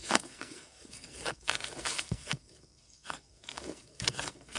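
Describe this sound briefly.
Irregular crunching, snapping and rustling of leaf litter and plant debris, in scattered short crackles.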